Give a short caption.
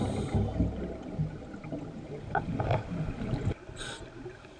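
Scuba diver breathing through a regulator underwater.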